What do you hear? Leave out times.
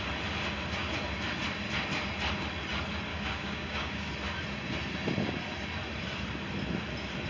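A train passing on the rails: a steady rumble of wheels with repeated clicks over the rail joints.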